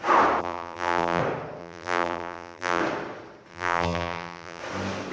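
Rubber floor squeegee dragged in repeated strokes across a soaked wool rug, pushing soapy water off it: about seven strokes, roughly one a second, each starting sharply and fading away.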